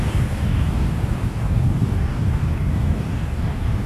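Wind blowing on the microphone: a steady low noise with no distinct events.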